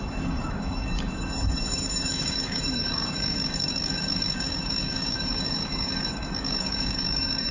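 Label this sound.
whine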